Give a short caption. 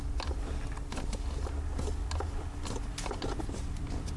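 Small irregular metallic clicks and scrapes of a socket being turned by hand, spinning out the brake light switch's retaining bolt from the brake pedal bracket, over a steady low hum.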